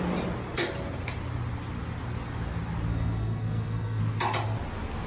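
Serving utensils clacking against bowls and containers: a sharp knock about a second in and a couple more near the end, over a steady low hum.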